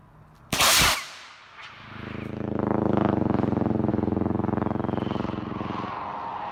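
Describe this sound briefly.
A 5-inch brown-wrap rocket firework: after some scattered knocks and thumps, a very loud sudden burst as it goes off.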